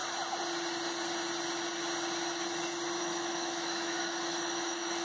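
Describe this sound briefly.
Proxxon rotary-tool spindle on a hobby CNC machine running with a steady whine as its 1.05 mm PCB drill bit bores holes through copper-clad circuit board.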